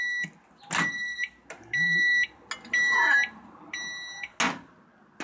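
Countertop microwave oven finishing its cycle: its running hum stops about a third of half a second in, and it gives five high beeps about a second apart to signal it is done. Two sharp clacks, about a second in and near the end, come as the door is opened and the mug taken out.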